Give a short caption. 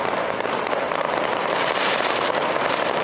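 Fireworks display going off without a break: a dense, steady crackling and popping of many shells at once.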